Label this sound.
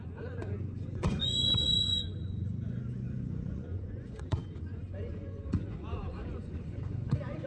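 referee whistle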